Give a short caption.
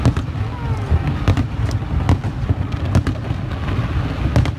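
Fireworks display going off.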